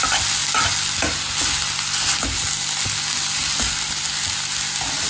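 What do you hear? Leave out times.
Red amaranth leaves sizzling with a steady hiss in a kadhai. A spatula stirs and tosses them, with scattered scrapes and knocks against the pan.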